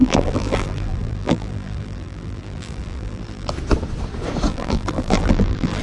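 Scattered sharp cracks and knocks of dry mangrove roots and branches under hands and bare feet as someone climbs through them, over a low rumble of handling noise, with a heavy bump near the end.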